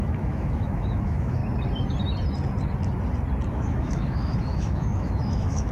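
Steady low outdoor rumble, with faint bird chirps and tweets coming in from about half a second in.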